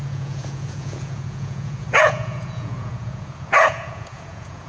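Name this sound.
dog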